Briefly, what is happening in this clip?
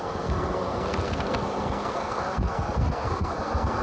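Wind buffeting a phone microphone in gusts while riding a motorcycle, with the motorcycle's engine running steadily underneath.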